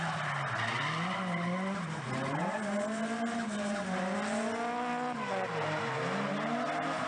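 A Nissan Silvia S14 drift car's engine revving up and down again and again as the throttle is worked through a slide. Under it is the steady hiss and squeal of the rear tyres spinning and sliding on the asphalt.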